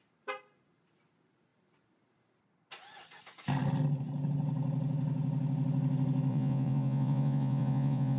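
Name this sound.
car exhaust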